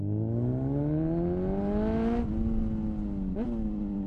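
Motorcycle engine accelerating. Its pitch climbs steadily for about two and a half seconds, then drops sharply at an upshift and holds, with a quick rise and fall near the end. A steady rush of wind noise runs underneath.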